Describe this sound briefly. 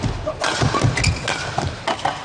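Badminton rally.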